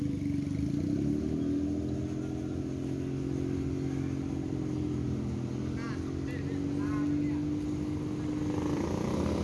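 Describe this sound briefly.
Busy road traffic with tuk-tuks, motorcycles and cars.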